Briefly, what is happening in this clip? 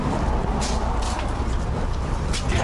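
Steady low rumbling noise throughout, with a few short clicks and knocks as a metal door is opened.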